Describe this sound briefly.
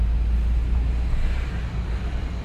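Steady low engine and road rumble heard from inside a moving car in traffic.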